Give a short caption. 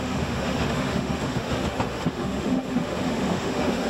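Narrow-gauge steam train under way, running steadily at an even level.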